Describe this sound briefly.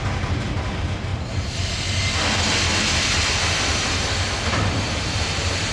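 TGM6D diesel-hydraulic shunting locomotive passing with a flat wagon.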